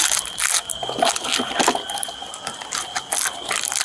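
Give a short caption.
Plastic wrapper crinkling and crackling close by as a mouthpiece is unwrapped for a handheld breath tester.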